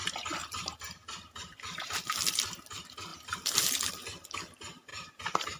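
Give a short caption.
Water trickling and splashing in wet garden furrows, coming and going in irregular bursts.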